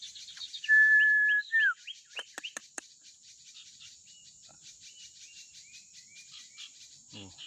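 Sirtu birds calling: one loud, clear whistle held about half a second, then a short down-slurred note, a few sharp clicks, and a run of quick falling chirps, with insects trilling steadily behind.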